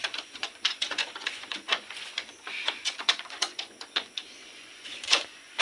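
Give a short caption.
Irregular clicks and scratches of a cat's claws catching on a bamboo slat lattice as it paws at it.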